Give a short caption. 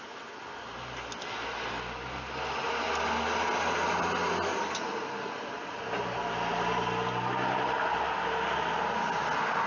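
Cloth rubbing and brushing right against the microphone, a rough rustle that swells and fades in several long waves.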